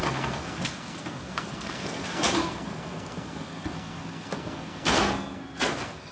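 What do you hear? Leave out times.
Mack LR Heil Multipack rear-loader garbage truck running steadily, with the hum of its engine and hydraulics, while plastic wheeled carts are tipped into the hopper by hand, giving several sharp bangs as they strike the hopper edge.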